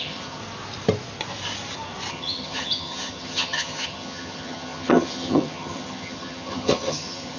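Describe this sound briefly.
Hands working grated coconut in an earthenware pot. The coconut is tipped in, a stream of water is poured over it, and clay bowls knock now and then.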